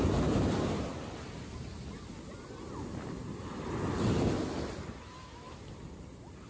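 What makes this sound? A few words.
waves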